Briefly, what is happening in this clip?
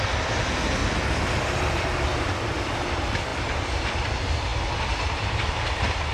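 Freight train hauled by an EH500 electric locomotive, with its container flat wagons passing at speed, wheels clattering over the rail joints.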